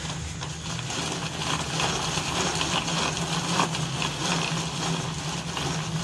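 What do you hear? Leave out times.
Super General hand-cranked manual food chopper being turned, its blades spinning through onions in the bowl with a steady fast clicking rattle.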